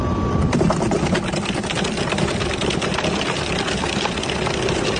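Plastic shredder's spinning blades tearing into a solid plastic block over the steady running of the machine, with dense crackling and ticking from about a second in as the block is chewed into flakes.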